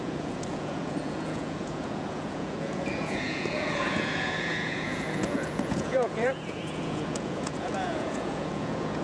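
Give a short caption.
Indistinct voices and chatter echoing in a large indoor gym over a steady low hum.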